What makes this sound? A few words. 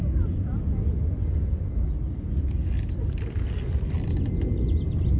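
ambient rumble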